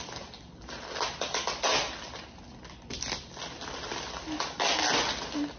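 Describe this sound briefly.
Packaging rustling and crinkling as it is handled, in uneven bursts.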